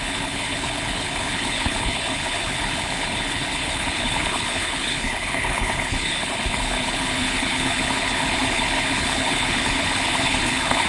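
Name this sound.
motorcycle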